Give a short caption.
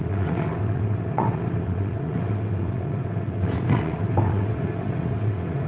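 A few scattered knocks of a kitchen knife and hands on a plastic cutting board, about five in all, over a steady low hum.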